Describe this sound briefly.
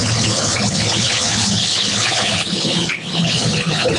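Panko-crusted pork tenderloin pieces sizzling as they pan-fry in hot oil at medium heat.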